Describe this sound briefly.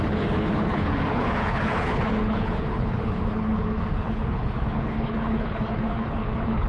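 Road and wind noise from the roof of a moving minivan in city traffic: a steady hum under tyre and air noise.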